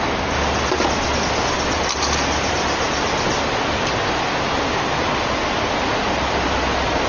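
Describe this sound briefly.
Steady rushing of a nearby river, with a few short sharp clicks over it.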